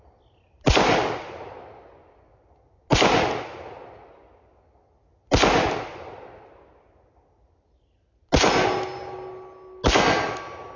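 Six pistol shots from a French Model 1935A in 7.65 French Long. The first three come about two and a half seconds apart, the last three quicker, about a second and a half apart. Each of the last three is followed by the ring of the steel target plate being hit.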